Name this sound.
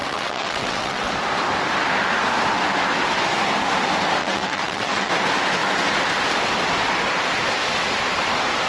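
wind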